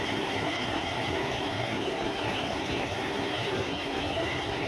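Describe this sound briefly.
Freight train of container flatcars rolling past close by behind an electric locomotive: a steady rumble and clatter of wheels on rail that slowly grows quieter as the train goes by.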